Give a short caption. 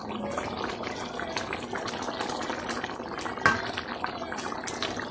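Thick mutton curry with coconut paste boiling in a steel kadai: a steady crackle of small bursting bubbles, the curry nearly done.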